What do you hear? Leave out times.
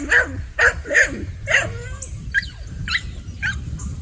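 A flock of free-range chickens calling.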